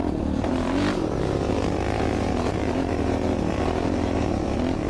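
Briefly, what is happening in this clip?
Single-cylinder engine of a 2019 Yamaha Raptor 700R sport quad with an aftermarket Monster exhaust, heard from on board while riding. The engine note rises and falls with the throttle.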